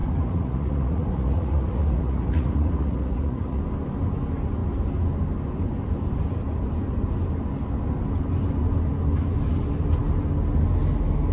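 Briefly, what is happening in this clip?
Route bus driving, heard from inside the passenger cabin: a steady low engine drone with road noise.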